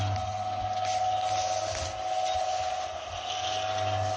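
Dry straw bedding rustling and a plastic crate scraping under gloved hands, in uneven bursts, over a steady hum.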